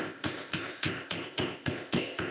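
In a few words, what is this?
hammer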